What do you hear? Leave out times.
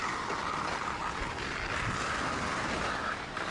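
Rushing noise of skiing downhill through snow, skis hissing and scraping with wind on the microphone.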